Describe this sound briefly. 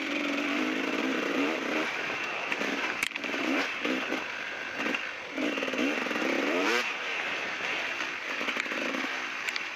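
KTM 380 two-stroke dirt bike engine revving hard under load on a muddy trail.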